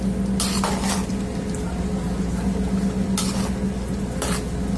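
Slotted metal turner stirring a large metal stockpot of thick, simmering beef stew, scraping against the pot about half a second in and twice more near the end, over the bubbling of the stew and a steady low hum.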